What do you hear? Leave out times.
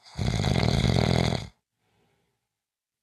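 Snoring.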